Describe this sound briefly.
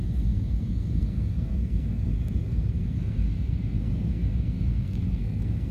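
Steady low rumble of engine and airflow noise heard inside the cabin of an Airbus A320-232, whose engines are IAE V2500s, on final approach.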